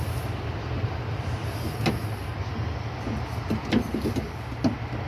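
A few sharp clicks and taps of a screwdriver prying at the plastic locking clip of a fuel pump's wiring connector. The loudest click comes about three and a half seconds in. A steady low rumble runs underneath.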